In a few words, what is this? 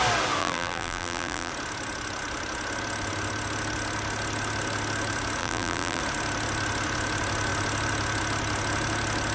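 car engine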